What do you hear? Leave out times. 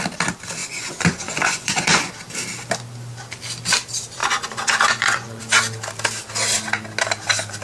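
Thin laser-cut wooden pieces clicking, knocking and scraping against each other as a small drawer is fitted together by hand, tabs pushed into slots.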